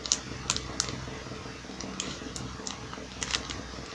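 Scissors snipping through the edge of a thin sealed package, a string of short, faint cutting clicks, about nine snips.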